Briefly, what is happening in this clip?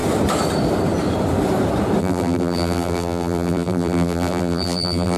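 Loaded BCNA covered freight wagons rolling past at close range.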